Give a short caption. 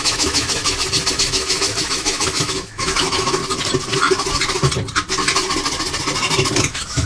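Hacksaw sawing through a water pipe in quick back-and-forth strokes. It stops and restarts a few times.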